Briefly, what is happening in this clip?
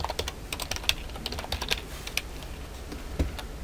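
Computer keyboard typing.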